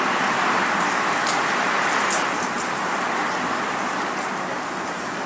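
Rain and wind: a steady, even hiss of rain that grows a little louder in the first half, with a few sharp drip ticks around the middle.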